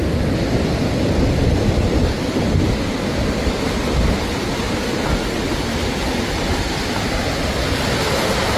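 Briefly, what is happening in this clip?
Sea surf breaking and washing up a sandy beach, swelling and easing, with wind rumbling on the microphone.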